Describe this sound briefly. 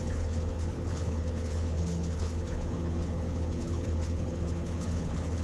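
New Holland grape harvester running steadily while working a vine row, its engine and picking machinery heard from inside the cab as a loud, constant sound with a deep hum.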